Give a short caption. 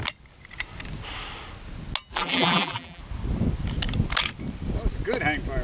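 Martini-Henry carbine firing .577/450 rounds.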